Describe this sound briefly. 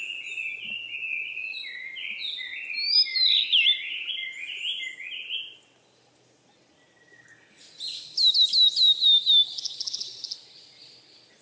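Songbirds singing: two long, rapid warbling phrases and two short runs of quick falling notes, with pauses between them.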